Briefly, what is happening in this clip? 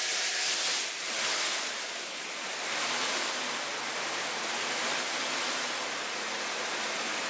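Chrysler 273 cubic-inch small-block V8 running sweetly, loud with a strong rushing noise.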